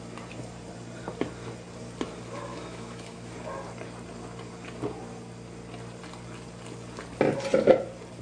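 A spoon stirring flour into hot broth in an aluminium pot, scraping and now and then knocking against the pot. The loudest clatter comes near the end: a short cluster of knocks followed by one sharp knock.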